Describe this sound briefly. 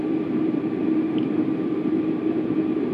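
Milk trickling from a carton through a small funnel into a glass of iced coffee, with a few faint clinks of ice, over a steady low hum.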